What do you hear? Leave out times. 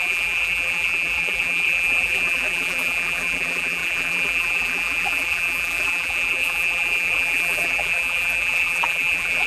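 A night insect chorus, a steady high-pitched trill holding without a break, with a couple of faint clicks.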